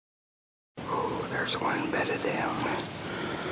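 Hushed whispering from a person, starting about half a second in after silence.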